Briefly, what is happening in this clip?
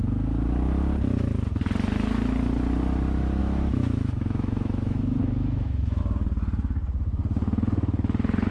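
Honda ATV engine running on a trail ride.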